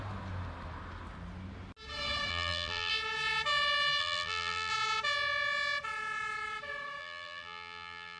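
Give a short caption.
Street traffic noise.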